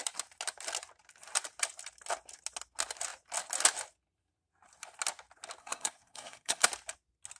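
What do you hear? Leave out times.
Lionel O gauge model train rolling on its track.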